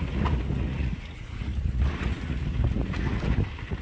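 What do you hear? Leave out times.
Wind buffeting the microphone over the steady rumble and rattle of a Vitus Sommet mountain bike riding a trail.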